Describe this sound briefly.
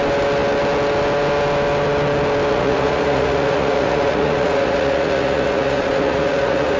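Electric motor and propeller of an RC FPV plane heard from the onboard camera in flight: a steady, very loud whine made of several fixed pitches that drift only slightly, as the throttle stays nearly constant.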